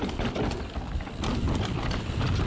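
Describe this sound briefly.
Mountain bike descending a dry, rocky dirt trail, heard from a body-mounted action camera: tyres rolling over gravel and stones, and the bike rattling and clattering over bumps, over a constant low rumble.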